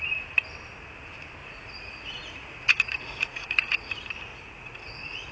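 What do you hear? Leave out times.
A steady high insect chorus, with scattered clicks and knocks as stacked tree-stand climbing sticks are handled and set down on grass.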